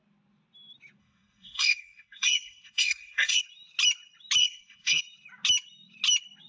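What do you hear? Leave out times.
Female francolins (teetar) calling.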